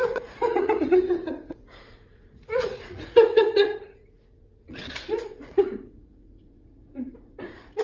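A woman laughing and making playful wordless sounds in short bursts, with a sharp, louder burst of breath near the end.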